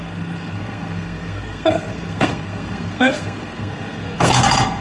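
A man's short vocal sounds and laughter: a few brief voiced bits, then a louder burst of laughter near the end, over a steady low hum.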